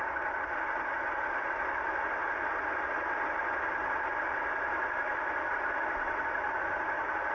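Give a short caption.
Legomanbiffo DCC sound decoders in two model Class 37 diesel locomotives playing a recorded English Electric engine at idle through small onboard speakers.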